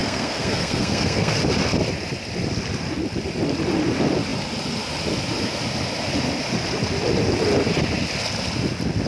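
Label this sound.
ocean waves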